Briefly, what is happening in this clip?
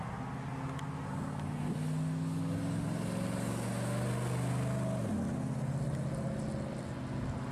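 1957 Chevrolet's engine pulling away under acceleration.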